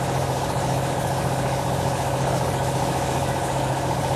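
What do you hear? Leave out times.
Vertical hydraulic baler's power pack, an electric motor driving the hydraulic pump, running with a loud, steady hum while the press plate compresses a load of used clothes.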